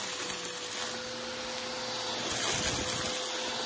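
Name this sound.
vacuum cleaner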